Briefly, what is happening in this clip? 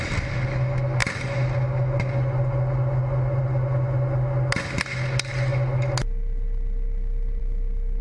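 T-72 tank's V12 diesel engine running steadily, broken by several sharp cracks of gunfire.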